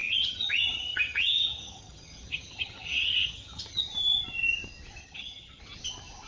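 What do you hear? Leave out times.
Songbirds singing: a faint run of varied chirps and quick downward-sliding whistles.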